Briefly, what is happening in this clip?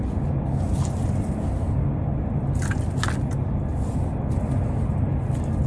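Hands scooping loose garden soil and pressing it into a plastic bucket.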